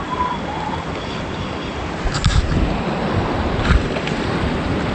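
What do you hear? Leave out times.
A person whistling a slow, wandering tune, rising and falling in short notes for most of the stretch, over the steady rush of river water.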